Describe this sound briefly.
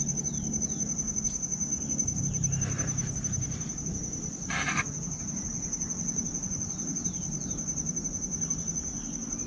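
Reed-marsh ambience: a steady high pulsing insect trill with many short falling bird chirps over it and a low hum underneath.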